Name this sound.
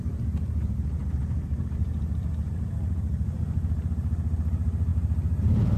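vehicle engine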